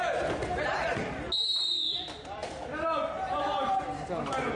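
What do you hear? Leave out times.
Men's voices shouting during a kabaddi raid.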